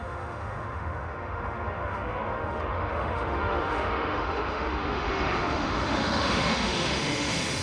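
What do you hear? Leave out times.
Jet engines of a very large six-engine freighter, seen as an Antonov An-225 Mriya, passing low overhead on approach with gear down. The rumble grows steadily louder.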